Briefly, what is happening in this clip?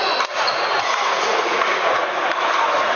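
Busy sports-hall ambience: a steady wash of voices and movement, with scattered sharp clicks of celluloid ping-pong balls struck by sandpaper bats and bouncing on tables.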